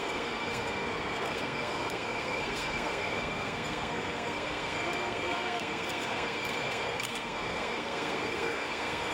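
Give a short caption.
Jet aircraft turbine running steadily, a constant high whine over an even rush of engine noise.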